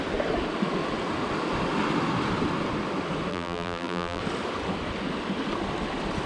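Steady wash of sea water against shoreline rocks, with some wind buffeting the microphone.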